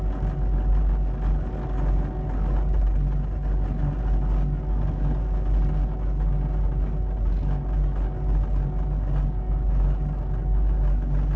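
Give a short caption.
Caterpillar 289D3 compact track loader running steadily with its diesel engine.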